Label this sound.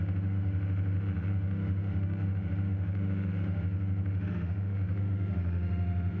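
quadcopter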